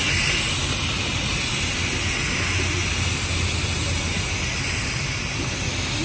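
Aerosol spray-paint can spraying in one long, steady hiss that gets slightly quieter toward the end.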